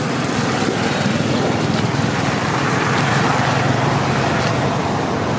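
Steady motor-vehicle noise, a continuous rumble, with a brief falling squeak near the end.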